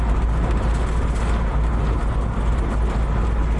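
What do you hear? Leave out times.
Steady noise of a vehicle driving at speed on the highway: engine and road rumble with a heavy low drone that holds even throughout.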